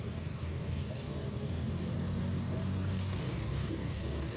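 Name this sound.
background noise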